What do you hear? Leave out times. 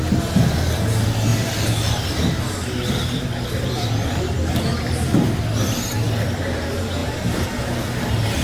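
Electric RC racing buggies running laps on an indoor track, with a few sharp knocks over a steady low hum and background chatter.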